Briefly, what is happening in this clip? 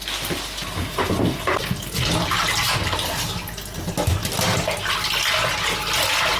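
Water running from a kitchen tap into a stainless-steel sink as leafy greens are rinsed, with a few sharp knocks and clatters of a colander and bowl against the sink.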